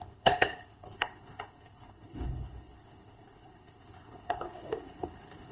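A few clinks and knocks of kitchenware on a stainless steel mixer-grinder jar as powdered jaggery is tipped in from a small bowl. The sharpest knock comes about half a second in, with a dull thump around two and a half seconds and more light clicks near the end.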